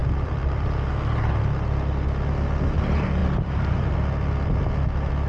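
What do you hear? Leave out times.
Honda Beat scooter riding steadily through town, its engine running under a constant low rumble of wind and road noise on the chest-worn camera.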